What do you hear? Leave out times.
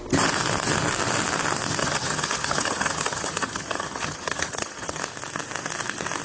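Gas-shielded flux-core (dual shield) arc welding with 0.045 in wire under 100% CO2 shielding gas.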